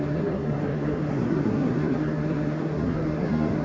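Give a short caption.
TYM T474 compact tractor's diesel engine running steadily under load while the tractor works through brush with a front-loader grapple rake.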